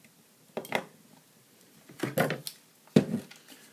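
Plastic clicks and knocks of batteries being pressed into a weather station display's battery compartment and the unit being handled on a wooden table. There are a few short clatters about a second in and around two and a half seconds, and a sharp knock near the end.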